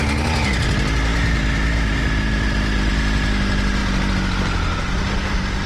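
Triumph Tiger 955i's three-cylinder engine running as the bike moves off slowly, its note rising and falling briefly in the first second and then holding steady.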